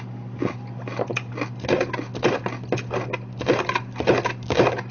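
Chef's knife slicing a red bell pepper into strips on a plastic cutting board: a run of uneven knife taps, sparse at first and quicker from about two seconds in, over a steady low hum.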